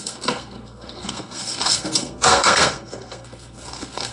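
Kitchen counter handling noises: scattered light clicks and knocks of containers being moved, and about two and a half seconds in a short, loud rustle of plastic, the loudest sound here.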